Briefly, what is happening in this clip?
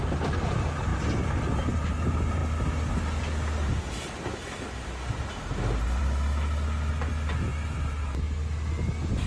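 Diesel engine of heavy earthmoving machinery working under varying load.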